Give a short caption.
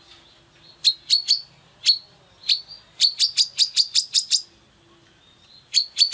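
Female brown-throated sunbird (kolibri kelapa) calling in full voice.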